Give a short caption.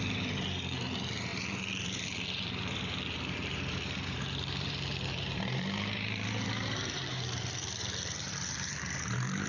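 Pompong wooden motorboat engines running under way at racing speed, with rushing water from the hull.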